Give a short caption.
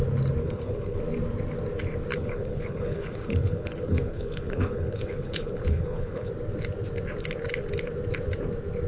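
Small wet clicks and smacks of a kitten chewing and licking soaked kibble, still not chewing well, over a steady low hum.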